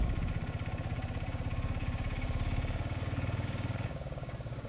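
Auto-rickshaw engine running with a fast, even pulse as the three-wheeler drives along, easing off a little about four seconds in.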